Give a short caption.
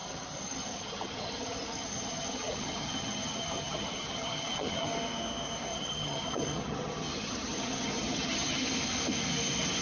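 S-Bahn electric multiple units (Talent 2) running on the tracks, their wheels squealing high-pitched on the rails, with a few sharp clicks.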